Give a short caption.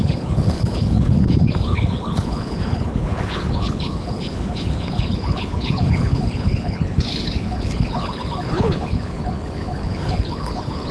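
Natural outdoor ambience of insects and birds: a steady high insect trill that breaks off briefly now and then, a faint evenly repeating pulse, and scattered bird chirps.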